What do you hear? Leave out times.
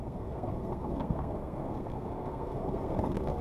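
Suzuki Jimny driving slowly over a rough gravel riverbed track, heard from inside the cabin: a steady low rumble of engine and tyres with light scattered ticks.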